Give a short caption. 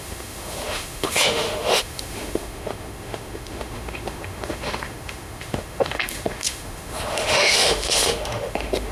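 Close-miked eating sounds of strawberry soft-serve ice cream: scattered wet mouth clicks and smacks, with a few longer, louder bites spread through.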